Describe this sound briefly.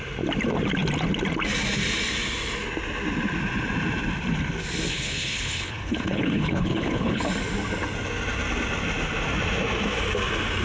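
A scuba diver breathing through a regulator, heard underwater.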